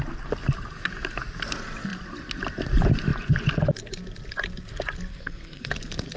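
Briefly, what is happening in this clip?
Underwater sound around snorkelers.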